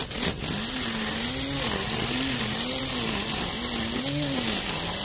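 Laxton cordless battery-powered grass trimmer running, its electric motor whine dipping and recovering in pitch about every half second as the spinning cutting head bites into the grass. An even hiss of cut grass runs over it.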